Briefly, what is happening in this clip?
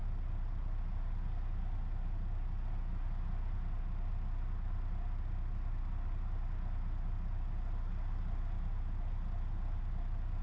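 A London bus's engine idling steadily with a constant low rumble while the bus stands still.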